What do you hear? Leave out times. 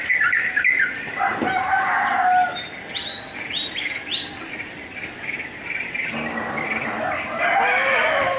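Peach-faced lovebirds chattering.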